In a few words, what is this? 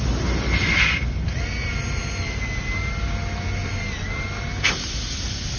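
air hiss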